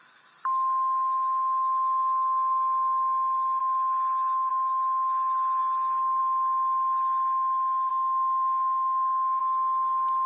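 NOAA Weather Radio warning alarm tone: a single steady 1050 Hz tone over faint radio hiss. It starts abruptly about half a second in, holds for about ten seconds and cuts off sharply. It signals an emergency alert, here a severe thunderstorm watch.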